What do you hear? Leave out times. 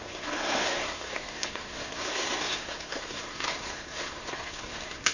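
Microcrystalline wax pellets trickling from a plastic bag into an empty tin can: a steady patter of small ticks against the metal, with the bag rustling.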